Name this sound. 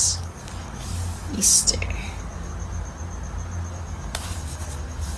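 paper pages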